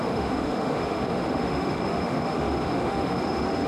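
EH500 electric freight locomotive standing still with its onboard equipment running: a steady hum and rush, with a thin high whine through most of it.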